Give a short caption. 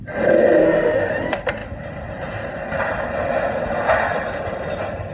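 DVD menu soundtrack heard through a TV's speakers.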